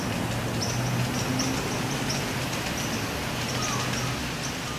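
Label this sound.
ambience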